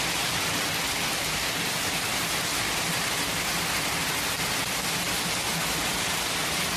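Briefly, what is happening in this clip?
Heavy rain falling in a steady, even hiss that does not let up or change.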